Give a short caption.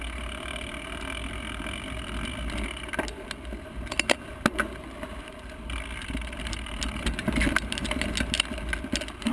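Mountain bike ridden over a rocky dirt singletrack, heard from a camera on the bike or rider: tyres crunching over dirt and rock, with the frame and chain rattling under a steady low rumble.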